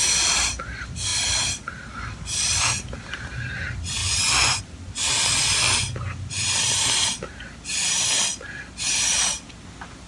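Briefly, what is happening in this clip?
Repeated puffs of breath blown hard through a drinking straw onto wet acrylic paint, each a breathy hiss through the straw, about seventeen blows with short pauses between.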